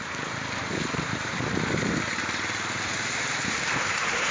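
Passing motor traffic on a wet road. A small motorcycle engine is heard about a second in, then a bus's engine and its tyres hissing on the wet asphalt grow louder as it draws close.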